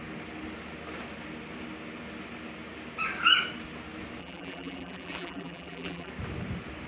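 Alaskan Klee Kai puppies at play. One puppy gives two short, high-pitched yips in quick succession about two and a half seconds in, over a low steady hum and a few faint knocks.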